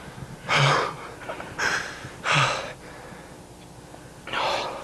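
A person breathing hard close to the microphone: four loud, breathy breaths, irregularly spaced, two of them with a slight voiced grunt.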